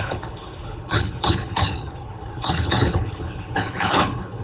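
A metal spoon clinking against the side of a metal cooking pot while rice is stirred into boiling stock: about eight sharp, irregular knocks, some in quick pairs.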